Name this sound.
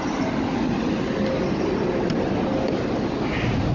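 car engine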